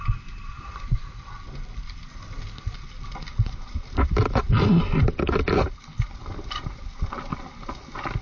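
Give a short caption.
Water noise on a camera in the sea: a steady scatter of faint clicks and crackles over a low rumble.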